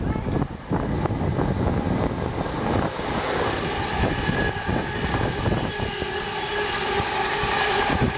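GNER express passenger train passing close by, its coaches rumbling over the rails. The noise grows fuller about three seconds in as the coaches come alongside, and a steady hum joins it about six seconds in.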